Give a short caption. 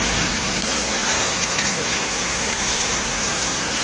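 Heavy rain falling on a wet road and pavement, a steady hiss throughout. A car drives past on the wet road.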